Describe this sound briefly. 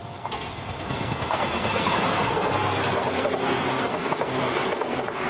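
Electric limited express train passing close by, its wheels clacking over the rail joints.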